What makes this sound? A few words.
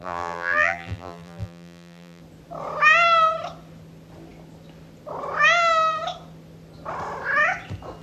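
cat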